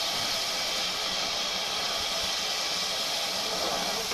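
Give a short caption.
GWR Saint-class 4-6-0 steam locomotive No. 2999 'Lady of Legend' clanking.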